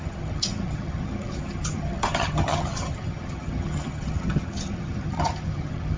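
Eating sounds from a man eating fried chicken with his fingers: scattered small clicks and smacks of chewing and handling the food, a few close together about two seconds in, over a low steady hum.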